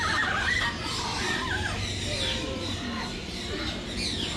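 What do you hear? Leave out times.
Many caged birds calling over one another: short overlapping chirps, whistles and squeals, with no single call standing out.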